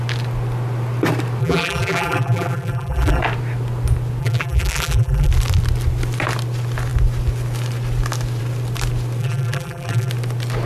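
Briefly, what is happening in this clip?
Hands crushing and crumbling reformed gym chalk chunks in a tub of chalk powder.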